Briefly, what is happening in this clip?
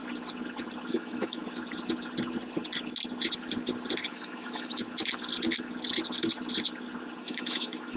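Hand gouge paring curled shavings from the barrel channel of a walnut rifle handguard blank: a run of small, irregular scrapes and clicks as the edge cuts the wood, over a steady low hum.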